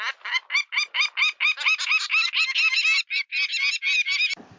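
Peregrine falcon giving a rapid run of harsh, repeated calls, about six a second, at an eyrie with nestlings. The calling cuts off suddenly near the end.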